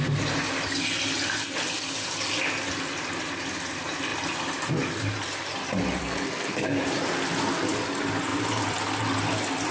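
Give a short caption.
Kitchen tap running steadily into the sink during hand washing, with a few short knocks of things handled in the sink.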